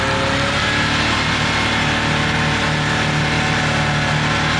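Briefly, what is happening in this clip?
Suzuki Samurai's four-cylinder engine running at steady high revs under load as it pushes through deep water, with the water churning and splashing around it.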